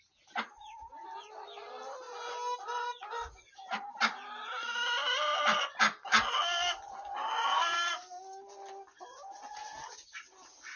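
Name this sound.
chicken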